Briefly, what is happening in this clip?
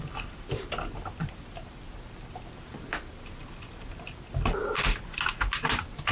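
LEGO Technic plastic parts clicking and snapping together as a model is assembled by hand: irregular sharp clicks and light clatters.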